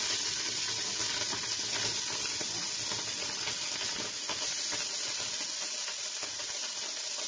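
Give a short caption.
Oil sizzling in a hot stainless steel pot as wet par-boiled rice is tipped and spooned in from a metal colander. The sizzle starts suddenly a moment in and slowly dies down, with occasional clicks of the spoon against the metal colander and pot.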